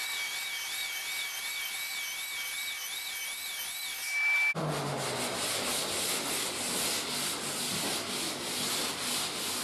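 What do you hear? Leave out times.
Electric belt sander running along the edge of a clear-coated hardwood door, taking out the pitch marks left by the power planer.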